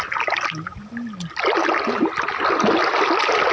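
Shallow seawater splashing and sloshing as people wade through it, in a dense irregular stream of small splashes, with a short lull about a second in.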